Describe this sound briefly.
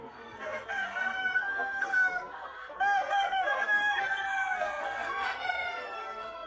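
A pen full of Buff Cochin chickens: roosters crowing again and again, the long calls often overlapping one another, over the clucking of the flock.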